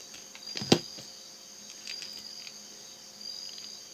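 Metal pliers and a beading needle being worked through pearl beads: one sharp click about a second in, over a faint, steady high-pitched trill.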